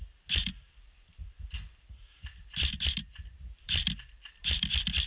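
Airsoft guns firing during a game: about eight sharp snapping shots at uneven intervals, some single and some in quick twos and threes, over a low rumble.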